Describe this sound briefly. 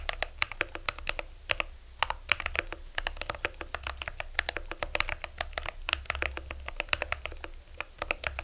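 Steady fast typing on a Drop CTRL High Profile mechanical keyboard fitted with silicone-greased Holy Koala tactile switches (Durock Koala housings, Halo stems) and PBT keycaps: a dense run of key clacks broken by a few short pauses.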